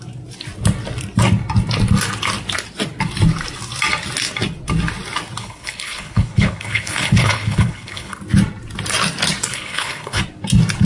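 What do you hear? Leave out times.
Clear slime being worked and squished by hand, giving irregular wet clicks and pops.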